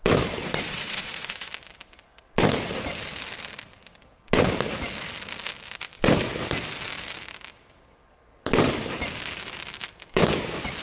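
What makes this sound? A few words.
fireworks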